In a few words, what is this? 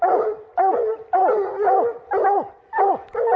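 dog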